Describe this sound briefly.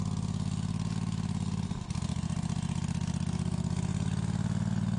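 Small engine of an off-road garden tractor running steadily.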